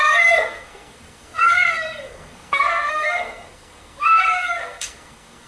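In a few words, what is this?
cat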